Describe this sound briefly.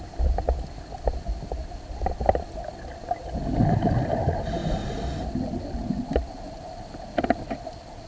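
Scuba diver's breathing through a regulator, heard underwater.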